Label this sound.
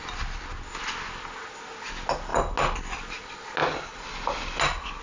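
metal tools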